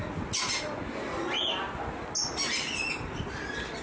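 Young parrot chicks giving short, high-pitched calls, about three bursts a second or so apart.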